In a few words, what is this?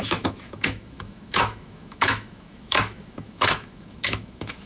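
slime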